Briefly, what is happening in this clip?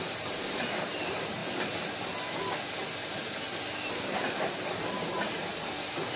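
Automatic self-adhesive hook assembly machine running: a steady hiss and rattle with light clicks now and then.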